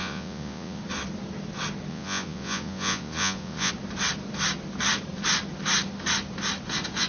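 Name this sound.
marker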